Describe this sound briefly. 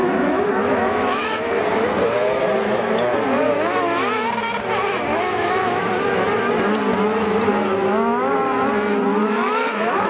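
Several kartcross buggies racing on dirt, their high-revving motorcycle engines overlapping. Each rises and falls in pitch as the cars accelerate and back off through the bends.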